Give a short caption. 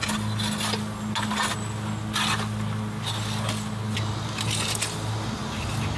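Hand digging tool chopping and scraping into soil and turf: a few scattered sharp strikes.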